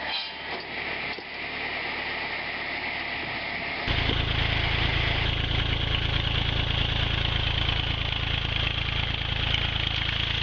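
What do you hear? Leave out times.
Tractor-driven cordwood saw's large circular blade cutting through a 9-inch green maple log, a loud high sawing sound that shifts as the blade works through the wood.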